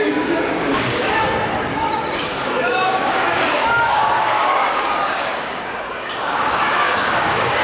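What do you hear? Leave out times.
Basketball game sound in a gym: voices of the crowd and players mixing in the hall.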